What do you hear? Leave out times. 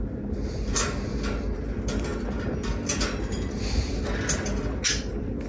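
Pet budgerigars chirping.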